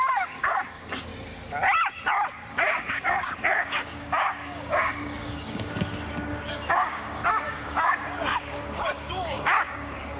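A dog barking and yipping repeatedly in short high-pitched calls, in clusters of several at a time.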